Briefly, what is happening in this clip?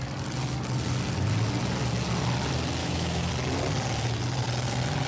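Several demolition derby cars' engines running and revving at once, loud and steady, with the pitch rising and falling as the cars manoeuvre.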